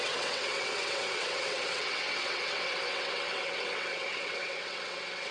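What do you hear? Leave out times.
A few light clicks and knocks as the cup is fitted onto a personal cup blender's base.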